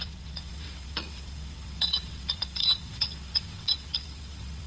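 A spoon stirring and clinking against a coffee cup: about a dozen light, irregular clinks with a brief high ring, over a steady low hum from the old radio recording.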